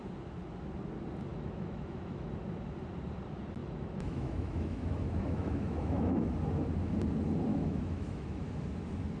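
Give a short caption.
Low, steady rumble of aircraft engines passing overhead.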